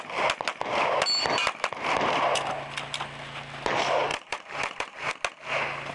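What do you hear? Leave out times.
Glock pistol fired in quick strings of shots.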